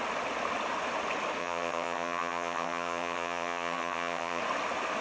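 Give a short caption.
River water rushing over a rock ledge and churning in a rock pool: a steady, even rush of white water.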